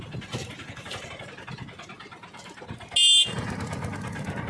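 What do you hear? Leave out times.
Auto-rickshaw's small engine running on the move.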